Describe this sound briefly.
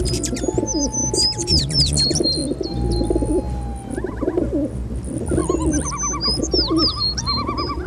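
Recorded bird chorus: many birds calling over one another, with repeated low calls beneath quick high chirps.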